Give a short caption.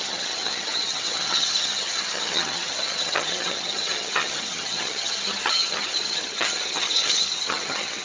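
Passenger coaches of a steam-hauled train rolling past, wheels clicking irregularly over the rail joints under a steady hiss of steam.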